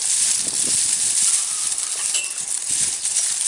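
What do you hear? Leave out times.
Cattle pulling at and chewing dried tree hay, leafy ash and elm twigs, making a dense, continuous crackling rustle of dry leaves and snapping twigs.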